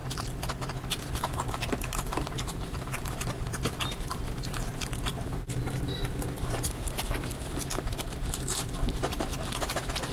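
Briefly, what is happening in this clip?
Close-miked eating sounds: a person chewing with lip smacks and fingers mixing rice and crushing crisp papad on a steel plate, making a steady stream of small wet clicks and crackles over a low steady hum.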